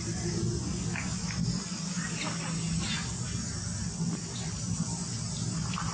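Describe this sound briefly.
Steady high-pitched insect chorus, with a few faint short clicks scattered through it and a low hum underneath.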